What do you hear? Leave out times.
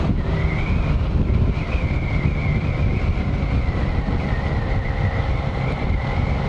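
A 2017 Yamaha MT-09's three-cylinder engine running steadily at cruising speed, under heavy wind rush on the bike-mounted microphone, with a wavering whine.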